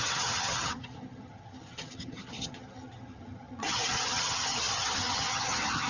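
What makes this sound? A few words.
welder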